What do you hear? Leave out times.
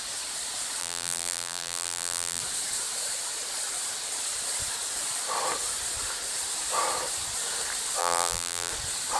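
Steady hiss of rushing water.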